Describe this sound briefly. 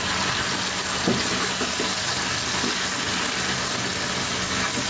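Chicken pieces sizzling steadily in hot oil in a nonstick karahi as they are stirred with a silicone spatula, with a few soft knocks of the spatula against the pan.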